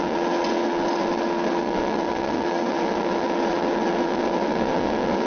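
Portable induction cooktop running under a hotpot: a steady electrical hum with several fixed tones over a fan-like hiss, with a couple of faint clicks about half a second in.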